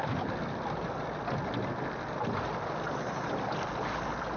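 Small waves slapping against an aluminum jon boat's hull as it rocks in the chop, with irregular knocks over a steady wash of water and wind on the microphone.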